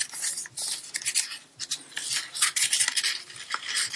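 A sheet of paper rustling and scraping as fingers tuck a folded flap into its pocket and press it flat, in a string of short, irregular rubs.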